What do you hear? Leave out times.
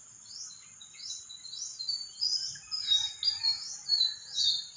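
Small wild birds chirping rapidly: many short, high, downward-sliding notes, busiest in two spells.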